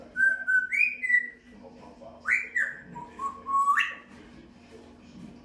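African grey parrot whistling a few short calls: a held note that steps up in pitch, then a quick rising whistle and a low note that slides up, with some clicky smacking sounds mixed into the first call.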